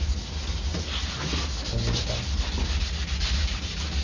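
A yellowed plastic car headlight lens being wet-sanded by hand with fine 2000-grit sandpaper: repeated back-and-forth rubbing strokes, over a steady low rumble.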